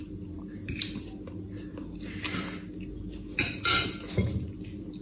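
Metal fork and knife clinking against a ceramic plate: a few sharp clinks, the loudest about three and a half seconds in.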